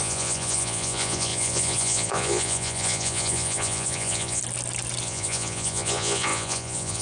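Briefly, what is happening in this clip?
Lamb chops simmering in a thick sauce in a skillet: a faint sizzle broken by scattered sharp pops and spits, over a steady low hum.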